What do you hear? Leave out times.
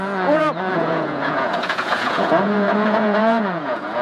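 Rally car engine heard from inside the cockpit, held at high revs on a gravel stage.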